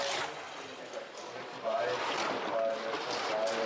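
A skeleton sled's steel runners rushing and scraping over the ice of the bobsleigh track as the slider passes the trackside microphones. The noise dips about a second in and swells again around two seconds in.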